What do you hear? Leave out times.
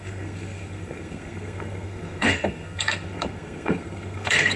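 Metal parts of a Chinese outboard motor's gearcase clinking and knocking as the housing is worked apart to take off the shaft retainer. There are several sharp clinks with a short ring.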